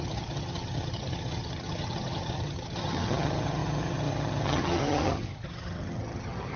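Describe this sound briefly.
Vehicle engines running loud under throttle.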